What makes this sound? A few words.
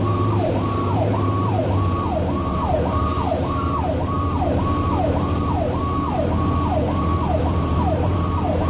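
fire truck siren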